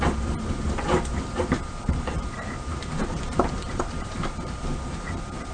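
Flat plastic smoothing tool rolling a rope of soap dough back and forth on plastic sheeting: faint, irregular rubbing and crinkling strokes with light clicks, over a faint steady high hum.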